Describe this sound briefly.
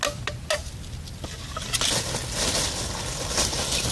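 Scissors cutting through a thin aluminium drink can.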